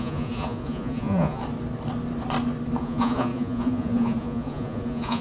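Biting and chewing a fried chicken wing: a handful of short, separate bites and crunches spread through, over a faint steady hum.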